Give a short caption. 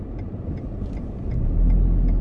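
Car idling at a standstill, heard from inside the cabin as a steady low rumble, with the turn-signal indicator ticking evenly throughout.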